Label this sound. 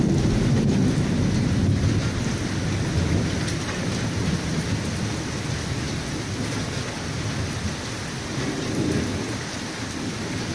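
thunder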